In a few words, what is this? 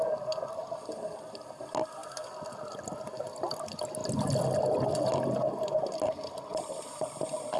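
scuba bubbles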